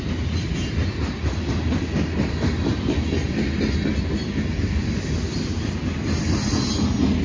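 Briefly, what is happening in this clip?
Freight train rolling past close by: a steady, loud rumble of steel wheels on the rails, with the clatter of the cars.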